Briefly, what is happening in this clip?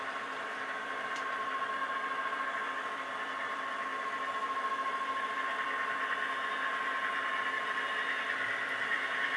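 Diesel engine sounds from DCC sound decoders in OO gauge model locomotives, played through their small onboard speakers and running steadily throughout.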